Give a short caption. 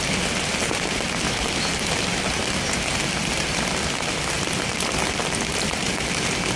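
Steady rain falling on a surface, a constant hiss dense with individual drop taps.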